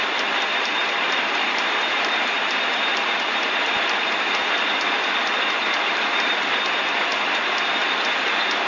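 Metal lathe running with a cutting tool taking a cut on a spinning metal shaft: a loud, steady cutting noise with a faint high whine and light regular ticking, a few ticks a second.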